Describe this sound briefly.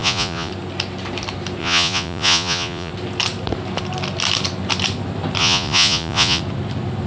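Plastic 3x3 Rubik's cube being turned rapidly by hand in a speed solve: quick runs of clicking and clacking as the layers snap round, with short pauses between move sequences, over a steady low hum.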